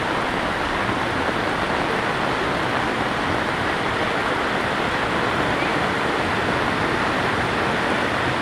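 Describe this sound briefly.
Heavy rain pouring steadily onto a paved village road, an even, unbroken rushing hiss.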